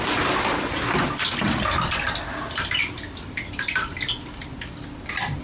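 Paddle wheel of a rubber-band-powered wooden paddle boat slapping bathtub water as the wound elastic unwinds: a patter of small splashes and drips that is quick at first and thins out over the next few seconds.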